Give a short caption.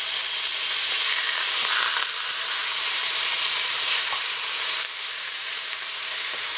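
Beef steaks sizzling steadily in a very hot roasting pan that keeps frying after its hob is switched off. A wooden spatula moves the steaks now and then.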